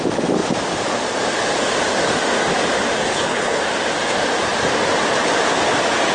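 Steady wash of ocean surf, with a few brief handling knocks in the first second.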